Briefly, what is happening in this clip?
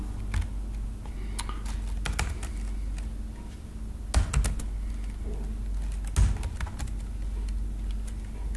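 Keystrokes on a computer keyboard, coming singly and in short irregular runs, over a faint steady low hum.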